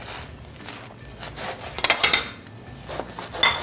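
Table knife sawing through a crisp toasted grilled cheese sandwich, the blade scraping the bread in short strokes, with one sharp metallic clink near the end.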